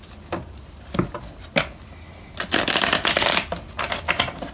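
A deck of tarot cards being shuffled by hand. A few separate card taps come first, then a fast run of card flicks about two and a half seconds in that lasts about a second, then a few more taps near the end.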